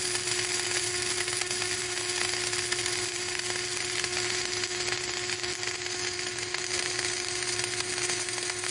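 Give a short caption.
Flux-cored arc welding: the welding gun's arc crackling and sizzling steadily as it lays a fillet weld on a pipe joint, with a steady hum underneath.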